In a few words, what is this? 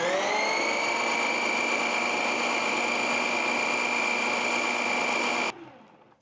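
mixer grinder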